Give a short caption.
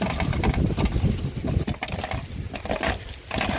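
Wet squelching and slapping of hands kneading seasoning into raw skinned frogs, a fast irregular run of small smacks.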